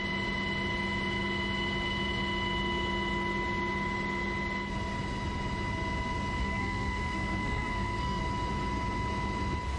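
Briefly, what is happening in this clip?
Twin-turbine engines of a Black Hawk military helicopter running on the ground: a steady high whine over a low rumble.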